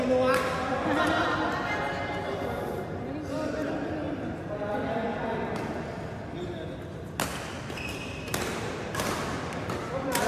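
Badminton racket hitting a shuttlecock: several sharp smacks in the last three seconds, in a large sports hall, over background voices.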